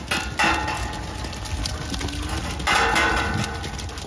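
Galvanised metal pen gate clanking and rattling twice, about half a second in and again near three seconds, each clank ringing on briefly.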